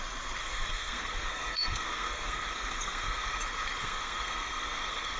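Waterfall rushing steadily, with a single short metallic clink of rappelling hardware about one and a half seconds in and a few low bumps near the start.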